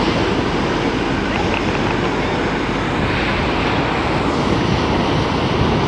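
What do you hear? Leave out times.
Ocean surf breaking and washing onto a beach: a steady rushing roar that swells a little now and then, with wind buffeting the microphone.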